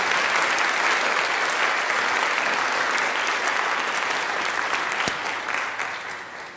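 Audience applauding at the end of a lecture, steady for several seconds and dying away near the end.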